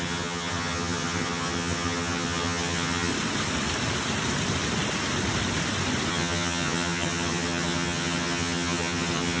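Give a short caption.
Small forest waterfall spilling over low rock ledges into a shallow stream.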